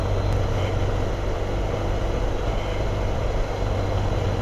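Motorcycle on the move: a steady low engine drone under even road and wind noise, picked up by a bike-mounted camera.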